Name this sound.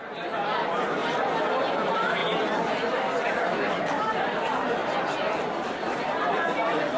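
crowd chatter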